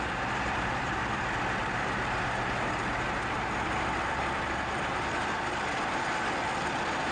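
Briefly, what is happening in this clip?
Steady running noise of a slowly driving vehicle: a low engine hum under an even rush of road and air noise.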